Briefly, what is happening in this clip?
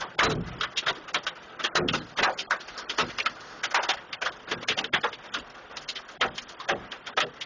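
Large hailstones pelting hard surfaces in a dense, irregular clatter of hits.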